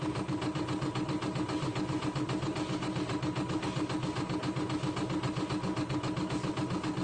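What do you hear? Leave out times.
CNY E960 computerised embroidery machine running, its needle stitching out a design with a rapid, even stroke over a steady motor hum.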